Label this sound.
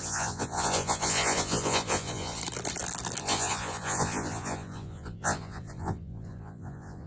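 card pack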